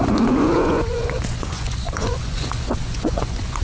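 Young platypuses in their nesting burrow: a short animal call that rises in pitch during the first second and ends in a brief held note, then a few scattered clicks and scrapes as they move about the chamber.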